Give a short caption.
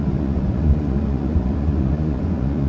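Steady low rumble of a Boeing 737-800's CFM56 engines at idle, heard from inside the passenger cabin while the jet is on the ground before takeoff.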